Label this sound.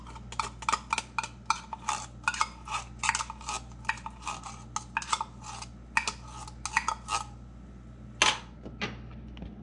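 spoon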